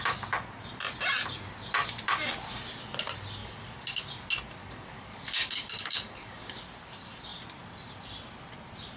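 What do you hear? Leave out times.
Intermittent metallic clinks, clicks and rattles of hand tools and parts being handled on a motorcycle engine, in scattered clusters.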